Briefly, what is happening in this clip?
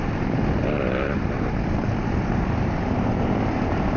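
Motorcycle engine running at riding speed under steady wind noise, its pitch rising and falling a few times as the throttle opens and closes.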